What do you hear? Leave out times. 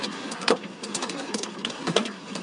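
Hailstones hitting a car's body: a dense, irregular run of sharp hits on the metal.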